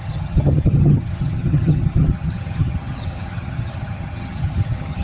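Wind buffeting the microphone outdoors in irregular gusts, a low rumble that is strongest in the first half and then eases off.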